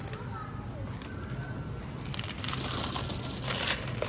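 Clear plastic bag crinkling and rustling as Jordan almonds are scooped from a bulk candy bin. The rustle grows louder in the second half, with a couple of small clicks from the bin lid and scoop before it.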